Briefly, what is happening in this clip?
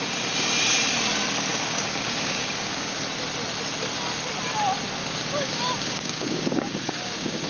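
Takeuchi TB125 mini excavator's diesel engine running while the boom and bucket dig, its pitch shifting as the hydraulics take load.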